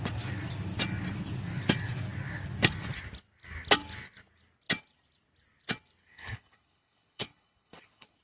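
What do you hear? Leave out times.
Short-handled metal digging tool striking and scraping into dry, hard soil.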